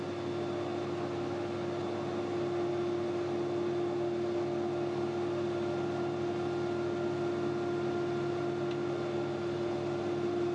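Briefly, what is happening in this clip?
Metal lathe running slowly while a clamp-type knurling tool rolls a knurl onto a small turned bush.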